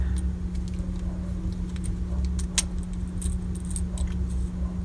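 Light plastic clicks and rattles from a hard-plastic action figure and its gun accessory being handled, scattered and faint, over a steady low hum.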